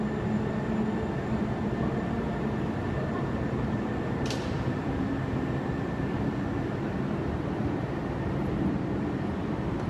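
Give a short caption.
Sound Transit Link light rail train running in an underground station: a steady rumble under a thin high whine.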